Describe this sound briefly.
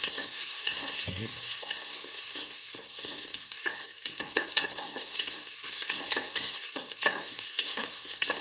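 Shallots and ginger sizzling in hot oil in a steel pan while a spoon stirs them, with frequent clicks and scrapes against the metal.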